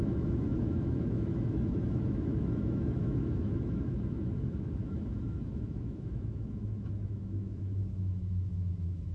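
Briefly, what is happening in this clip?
Inside the cabin of a Boeing 737-700 on its landing roll: a loud, steady rumble of the CFM56 engines and runway noise.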